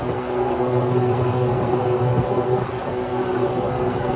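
Coleman electric golf cart driving at full speed up a hill at about 19 to 20 mph: a steady hum of the drive with tyre and road noise, holding an even pitch.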